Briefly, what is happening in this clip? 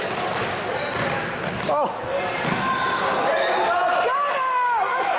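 Basketball game on a hardwood gym floor: the ball bouncing, sneakers squeaking in short rising and falling chirps, and players' and spectators' voices, all echoing in the large hall.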